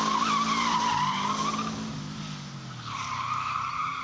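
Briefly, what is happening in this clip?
Subaru Impreza WRX's turbocharged flat-four engine revving up and dropping back again and again as the car is driven hard through tight turns.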